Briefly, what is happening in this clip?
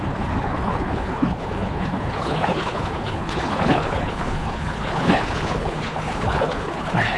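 Wind on the microphone over water lapping and splashing around a kayak.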